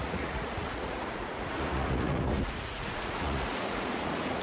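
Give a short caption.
Rushing whitewater of a rapid in spring flood, churning around a canoe, with wind buffeting the microphone.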